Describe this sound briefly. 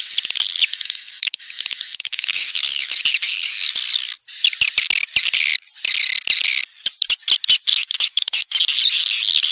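Swiftlet lure call track for drawing birds into a swiftlet house at dusk ('tarik senja'): dense, rapid, high-pitched swiftlet twittering and chirping in close bursts with short breaks.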